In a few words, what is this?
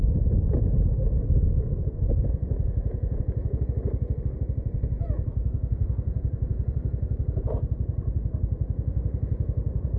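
scooter engine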